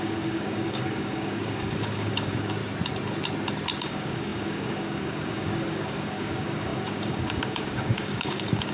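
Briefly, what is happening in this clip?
Small hand tools clicking and tapping on the parts of a smartphone being taken apart or repaired, in scattered light clicks that come in clusters, over a steady fan hum.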